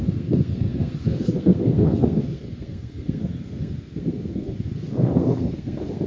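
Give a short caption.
Horses close by, with a horse whinnying, over a low, uneven rumble that swells and fades throughout.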